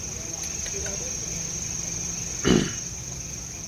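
Steady high-pitched drone of night insects over low background noise, broken by one short, loud burst about three quarters of the way through.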